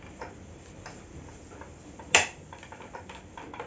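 A duster being wiped over a whiteboard: faint rubbing and small taps, with one sharp click a little past two seconds in.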